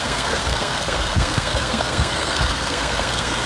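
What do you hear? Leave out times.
Running water from a shallow mountain stream: a steady, even rushing and trickling.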